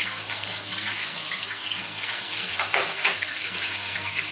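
Chikuwa and shimeji mushrooms deep-frying in hot oil in a wok, a dense crackling sizzle, while a perforated skimmer lifts them out. There are two sharper clicks about three seconds in.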